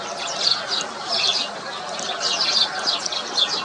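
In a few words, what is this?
birds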